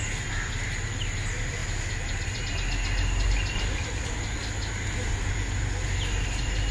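Birds chirping and calling over a steady low rumble, with a short run of rapid ticks midway.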